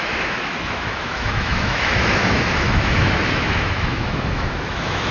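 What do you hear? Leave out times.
Waves washing on the shore, mixed with wind buffeting the microphone.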